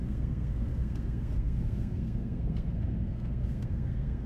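Steady low rumble of an N700-series Shinkansen bullet train running, heard inside the passenger cabin, with a few faint clicks from the plastic armrest bottle holder being handled.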